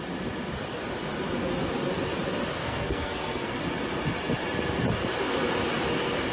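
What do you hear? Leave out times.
Avanti West Coast Class 390 Pendolino electric train passing at speed: a steady rush of wheels on rail with a thin motor whine.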